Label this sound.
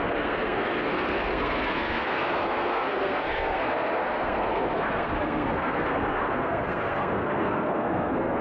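jet aircraft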